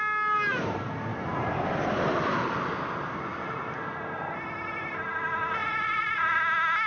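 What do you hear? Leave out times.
Two-tone siren of an emergency vehicle speeding past with blue lights.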